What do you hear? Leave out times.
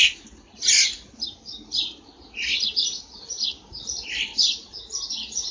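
Garden birds chirping in a fast, continuous chatter of short high chirps.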